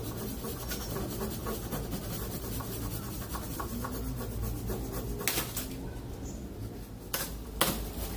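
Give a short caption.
Leaves and branches of a tree rustling and crackling as they are handled and climbed through.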